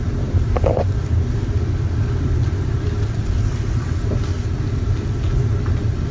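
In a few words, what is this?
outdoor ambience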